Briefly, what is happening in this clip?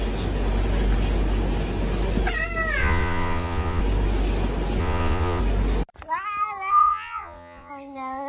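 Domestic cat calling.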